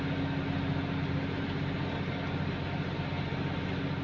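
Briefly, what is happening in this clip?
Tata bus's diesel engine running steadily at highway speed, heard from inside the driver's cab: a constant low engine hum over road and wind noise.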